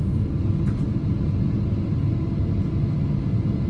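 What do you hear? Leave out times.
Steady cabin rumble of a Boeing 777-200ER on approach, its Rolls-Royce Trent 800 engines and the rushing airflow heard through the fuselage by the wing.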